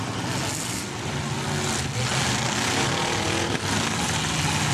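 Several demolition derby cars' engines running hard together in a loud, steady din, with crowd noise mixed in, heard through an old VHS camcorder's microphone.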